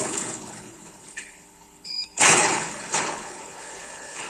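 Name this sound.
homogenizer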